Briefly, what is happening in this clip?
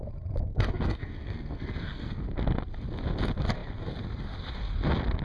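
Water rushing and spraying over a camera mounted on a slalom water ski, with wind on the microphone, a low engine rumble from the tow boat, and frequent sharp knocks and splashes as the ski cuts the water.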